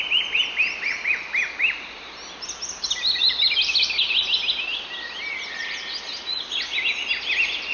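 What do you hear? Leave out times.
Several birds singing and calling at once: overlapping fast trills and chirping phrases.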